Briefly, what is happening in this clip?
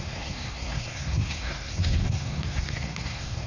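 Aerosol can of Rust-Oleum metallic gold spray paint hissing steadily as it sprays.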